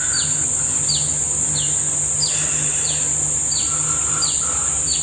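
A bird repeating a short, high, downward-sliding note about every 0.7 seconds, some eight times, over a steady high-pitched insect drone.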